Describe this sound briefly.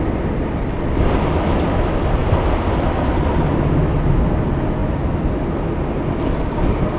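Steady wind and road noise from riding an e-bike through city traffic, with a low rumble of wind on the microphone and passing vehicles.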